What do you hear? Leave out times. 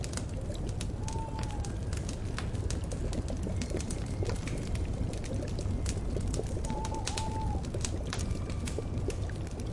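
Layered woodland ambience: an owl hooting.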